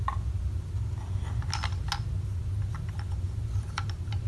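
Small wooden animal figures clicking and knocking against a wooden ark model as they are set down inside it: a few scattered light clicks, over a low steady hum.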